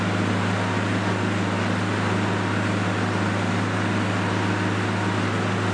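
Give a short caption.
Penta TMR feed mixer machinery running steadily with a low hum.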